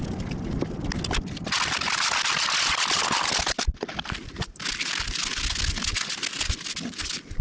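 Sandpaper rubbing over a wooden hammer handle, a loud rasping hiss from about one and a half seconds in and a quieter stretch of sanding later on. Before it come low scraping and handling clicks.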